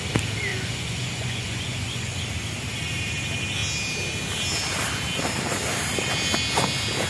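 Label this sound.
insects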